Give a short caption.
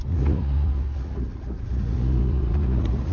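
Honda Civic hatchback's four-cylinder engine, heard loud from inside the cabin.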